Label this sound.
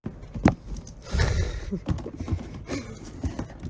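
dog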